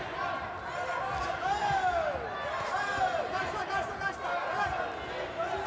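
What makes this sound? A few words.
ring bell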